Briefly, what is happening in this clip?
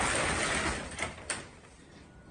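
Metal gear being handled at the back of a box truck.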